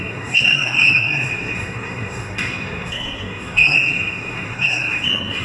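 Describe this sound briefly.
Chalk squeaking on a blackboard while writing: a string of about a dozen short, high-pitched squeals, each held at one pitch.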